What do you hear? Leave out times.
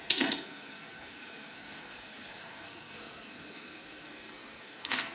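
Brass rifle cartridge cases falling out of a homemade rotary-feed annealing machine into a plastic tub, clinking sharply against the cases already in it. The clinks come in several short clusters spread through, over a faint steady hiss.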